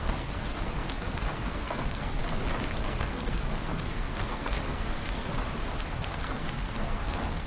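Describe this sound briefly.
Hard, steady spring rain, with many drops tapping on surfaces and a low rumble underneath.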